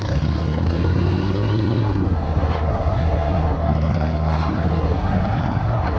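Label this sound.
motorcycle engine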